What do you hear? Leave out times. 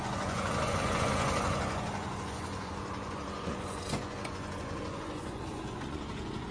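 Nissan X-Trail's engine running steadily at idle.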